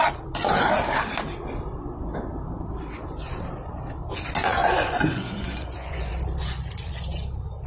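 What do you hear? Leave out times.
Metal utensils, a skimmer and a bowl, clinking and scraping against a kazan cooking pot in about a dozen separate short clatters.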